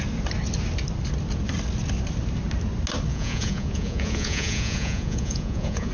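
Small handling noises as wires are fastened to the metal latches of a bulb-holder disc: faint rustling and light clicks, with one sharp click about two and a half seconds in, over a steady low hum.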